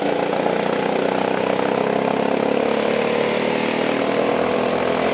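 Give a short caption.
Go-kart's small engine running at speed on a lap, its pitch wavering with the throttle.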